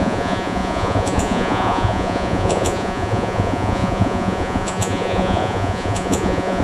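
Computer mouse clicking: four quick double-clicks spaced about one and a half seconds apart while indicator settings are changed in charting software, over a steady room hum.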